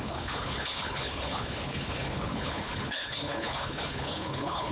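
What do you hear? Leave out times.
Busy restaurant ambience: background voices over a steady low rumble.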